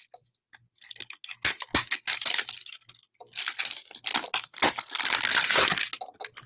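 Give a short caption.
Cellophane wrapper on a pack of glimmer paper crinkling and tearing as it is pulled open by hand. It comes in several bursts with a few sharp snaps.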